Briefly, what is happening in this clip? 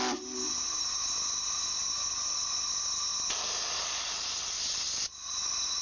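Steam whistles on a manifold rig blowing on live steam. A high-pitched whistle sounds steadily.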